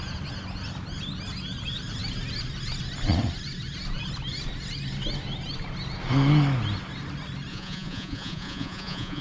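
Lakeside outdoor ambience: many quick high chirps repeat throughout over a steady low hum, with a short thump about three seconds in and a brief low call about six seconds in.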